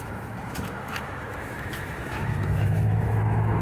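Outdoor lot ambience with a low steady hum that swells from about halfway, then a single sharp click near the end as the SUV's rear door latch is pulled open.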